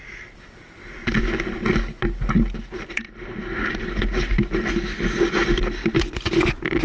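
Big-block Chevy V8 on a lawnmower running steadily. It comes up about a second in, with scattered sharp knocks and rattles over it.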